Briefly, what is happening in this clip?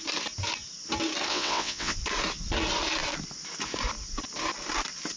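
Irregular light scrapes and clicks, with a steady high hiss behind them.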